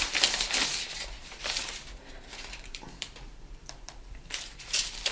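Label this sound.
banknotes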